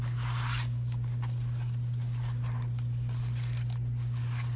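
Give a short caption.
Paper and card rustling and sliding as hands smooth down and open the pages of a handmade file-folder journal, in irregular bursts, over a steady low hum.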